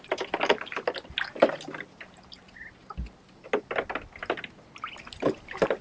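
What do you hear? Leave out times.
Muscovy ducks dabbling and splashing with their bills in the shallow water of a plastic kiddie pool as they hunt feeder fish: irregular small splashes and slurps.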